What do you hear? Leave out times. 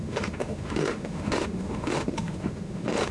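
Close-miked crunching and chewing of crispy fried pork.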